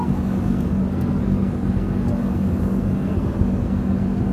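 Car engine running, heard from inside the cabin: a steady low hum and rumble.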